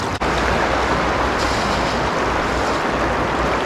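Steady rushing of a fast-flowing river's current, with a low rumble underneath. It drops out briefly about half a second in.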